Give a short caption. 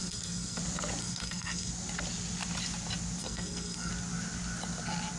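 Metal mess-kit pans, plates and utensils clinking and scraping as fried food is lifted out and plated.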